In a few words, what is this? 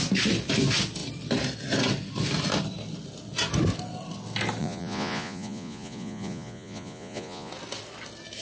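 handling noise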